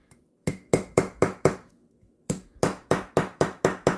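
Soft plastic watch-repair hammer tapping around the edge of a snap-on (pry-type) watch case back to press it into place. Two quick runs of light taps, about four or five a second, with a short pause between.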